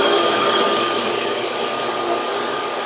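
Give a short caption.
Vertical milling machine running, its spindle turning a 3/16-inch end mill that drills a hole through a steel axle held in the vise.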